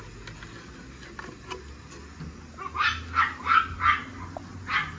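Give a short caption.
A dog barking in short runs of quick barks.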